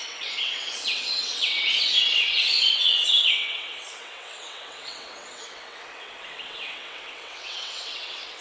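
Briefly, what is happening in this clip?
Birds singing and chattering in repeated bouts of quick, high notes over a steady background noise.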